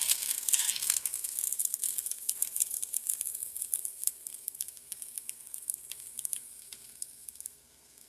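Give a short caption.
Food sizzling in a hot frying pan as it is stirred.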